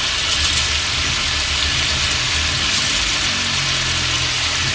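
Pork pieces sizzling in hot oil in a stainless steel pan, a steady hiss, over a low steady hum.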